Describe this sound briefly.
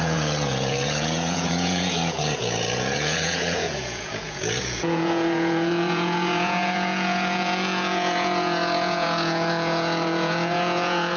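Off-road 4x4 diesel engine revving up and down again and again as the truck churns through deep mud.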